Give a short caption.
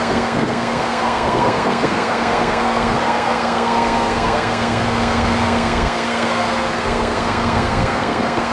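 An engine running steadily with a constant hum and a low rumble, with a few faint clicks over it.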